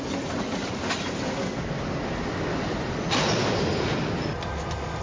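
Freight cars rolling past on the rails, a steady heavy clatter that grows louder and brighter for about a second, a little over three seconds in.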